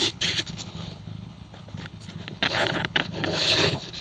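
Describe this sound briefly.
Ginger mother cat purring steadily to her newborn kittens.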